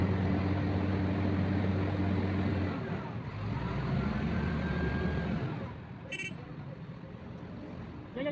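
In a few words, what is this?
crane truck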